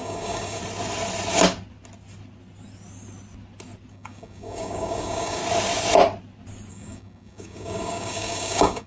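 A blade slicing through kinetic sand three times. Each slice is a crunchy scraping lasting a second or two and ends in a sharp tap as the blade meets the surface beneath; the middle tap is the loudest.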